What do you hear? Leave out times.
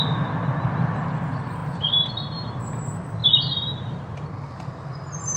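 Garden birds chirping.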